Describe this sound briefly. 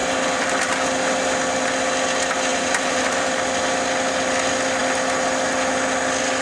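Belt-driven rock salt grinding machine with a 3 HP electric motor running steadily while it grinds lumps of rock salt to powder: a continuous mechanical whir over a steady hum.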